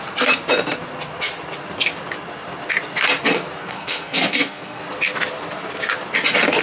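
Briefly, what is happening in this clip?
Eggshells tapped open with a metal spoon, with sharp irregular clicks and cracks of spoon on shell, and empty shells clinking into a stainless steel bowl.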